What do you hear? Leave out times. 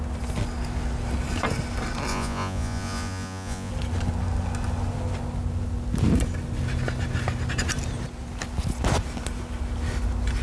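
Irregular metal clinks, knocks and scrapes as AN fittings are screwed into the ports of a B&M transmission cooler and tightened with a wrench. A steady low hum runs underneath.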